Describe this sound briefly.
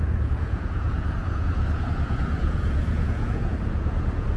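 Steady city street traffic: vehicles passing with a continuous low rumble.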